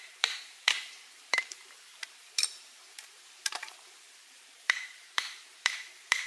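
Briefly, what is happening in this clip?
Firewood being split into kindling.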